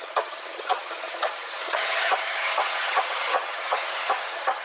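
Chisel being struck into wood by hand, a sharp knock at each blow, about two blows a second in a steady rhythm.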